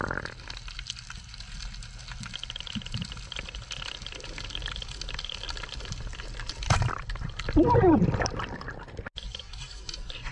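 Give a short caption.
Water sloshing and bubbling close to the microphone.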